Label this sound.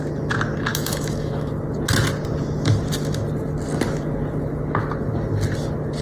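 stickers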